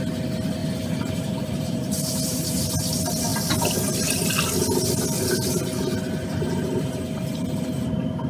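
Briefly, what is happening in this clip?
Gas range burner being lit: a few igniter clicks and a brief rush of noise as the flame catches, over a steady hum.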